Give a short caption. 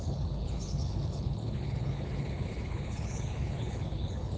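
Outdoor swamp ambience: a steady low rumble and hum under scattered bird chirps.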